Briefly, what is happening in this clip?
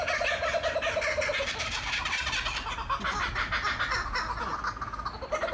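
Kookaburras laughing together, a fast run of cackling calls from more than one bird.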